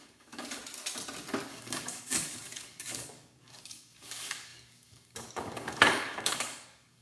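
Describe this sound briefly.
Irregular clattering and knocking of a circuit board and its cables being pulled loose from a flatscreen TV's sheet-metal back.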